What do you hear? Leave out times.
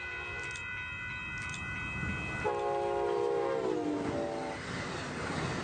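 Amtrak Lincoln Service passenger train led by a Siemens Charger locomotive sounding its multi-note air horn in short blasts.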